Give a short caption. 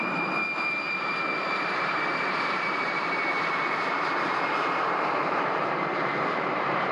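Ilyushin Il-62 airliner's four rear-mounted jet engines running up to high power: a strong high whine climbing slowly in pitch over a dense jet rush.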